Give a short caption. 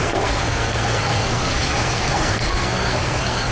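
Shallow creek water running over a gravel riffle, faint, with louder splashes of water a few times.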